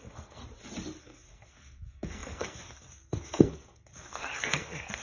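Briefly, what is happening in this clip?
Cardboard packing being handled in an opened shipping box.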